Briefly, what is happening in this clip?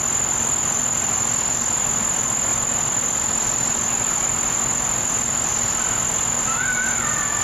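Insects trilling in one steady, unbroken high note.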